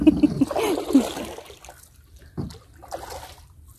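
A woman laughing in short repeated bursts. Then a canoe paddle dipping and dripping, with water splashing and trickling.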